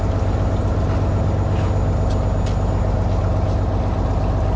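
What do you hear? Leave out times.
Fishing boat's engine running with a steady low drone.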